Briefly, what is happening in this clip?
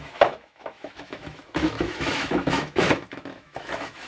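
Paper and cardboard packaging being handled: rustling, scraping and light knocks in three spells.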